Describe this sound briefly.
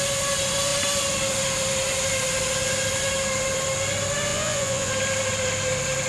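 Upgraded 5-inch FPV quadcopter in flight, its iFlight Xing-E motors and Nazgul 5140 propellers giving a steady buzzing whine.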